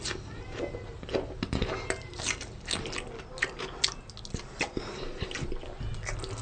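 Close-miked eating: crunchy bites of a raw onion slice and wet chewing of rice with mutton curry, full of short crackling clicks.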